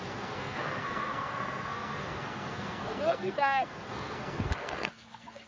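Indoor waterpark din: a steady wash of rushing water and crowd noise, with a child's voice breaking through briefly about two and a half seconds in. It cuts off suddenly about four and a half seconds in to a much quieter background.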